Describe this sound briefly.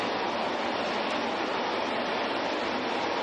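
RS-25 liquid-hydrogen and liquid-oxygen rocket engine firing on a static test stand: a loud, steady, unbroken rush of rocket exhaust noise.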